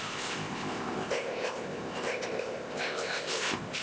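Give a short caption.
SUN-420W vertical form-fill-seal packing machine running as it makes, seals and cuts bags: a steady mechanical hum with a string of sharp clacks from the sealing and cutting mechanism.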